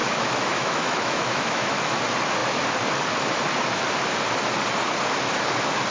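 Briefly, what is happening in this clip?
Forest brook running over bedrock slabs and spilling down a small cascade between boulders: a loud, steady rush of water.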